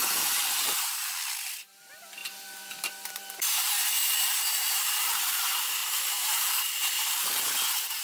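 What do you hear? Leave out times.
Makita circular saw cutting into a hardwood post in three loud passes, with quieter gaps between.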